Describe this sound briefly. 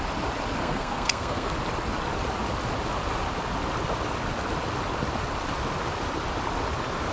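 Steady rush of creek water running over riffles.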